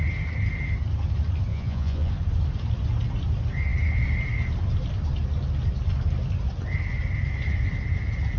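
An animal's high, even call, about a second long, repeated three times at intervals of about three seconds, the third one longer, over a steady low rumble.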